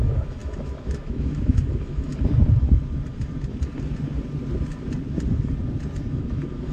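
Mountain bike being ridden over a dirt trail: an uneven low rumble of tyres and wind on the camera microphone, with scattered sharp clicks and rattles.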